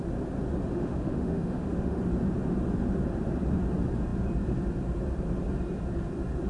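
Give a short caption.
Freight train of hopper, tank and box cars rolling past a grade crossing, heard from inside a stopped car.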